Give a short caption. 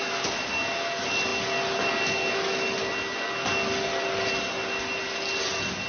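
ILIFE G100 cordless stick vacuum running steadily on its auto power setting, motor whine with the roller brush turning, as it is pushed over a hard floor sucking up hair and nail clippings.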